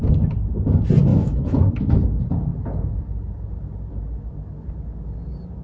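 Green monkeys moving across the roof overhead: a huge clunking, a run of heavy knocks and thumps over about three seconds, loudest at the start and dying away, sounding like a coconut falling.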